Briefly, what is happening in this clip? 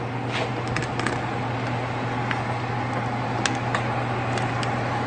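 A steady low hum with a fainter steady higher tone above it, and scattered light clicks and taps.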